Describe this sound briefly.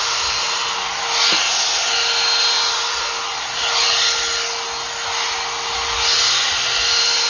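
A one-step hot-air brush (hair dryer and round brush in one) runs steadily, blowing air with a steady motor whine. Its sound swells and dips a little as it is drawn through the hair.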